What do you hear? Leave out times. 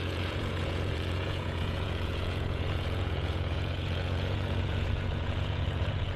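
Tractor diesel engines working under load while ploughing.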